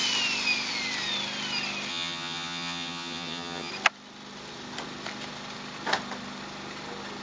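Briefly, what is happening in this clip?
Align T-Rex 450 Pro electric RC helicopter in flight, its Mavrikk rotor blades whooshing with a pitch that swoops up and down over a steady motor whine. After it sets down, the whine slides down in pitch and fades as the rotor spools down.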